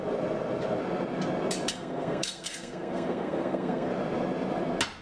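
Steel tools clinking on a steel swage block as a punch is set into a red-hot 4140 steel billet, followed by a single hammer blow on the punch near the end, driving it through to open the hatchet's eye. A steady low background noise runs underneath.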